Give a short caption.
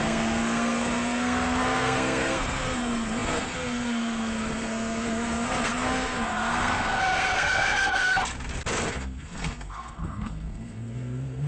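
Ferrari F430 GT's V8 racing engine at high revs.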